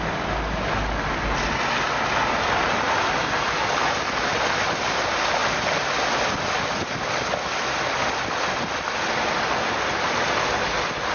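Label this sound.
vehicle engine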